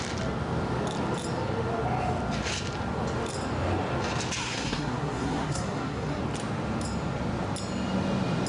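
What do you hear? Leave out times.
Roasted coffee beans dropped by hand a few at a time into a stainless steel dosing cup on a scale, making light, irregularly spaced metallic clinks over a steady background hum.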